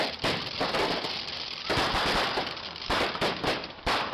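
Fireworks going off in quick succession: sharp bangs, two or three a second, over a continuous hiss.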